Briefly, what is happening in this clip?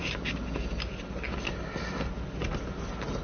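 Plastic coin capsules being handled in a coin presentation case: a run of small sharp clicks and scrapes as a capsule is worked out of its slot in the insert.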